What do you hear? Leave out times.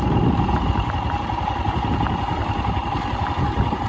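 Motorcycle engine running at low speed on a rough gravel track, swelling a few times as the throttle opens and easing off between.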